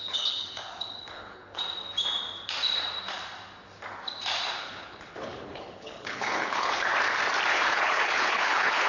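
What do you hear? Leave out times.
Table tennis rally.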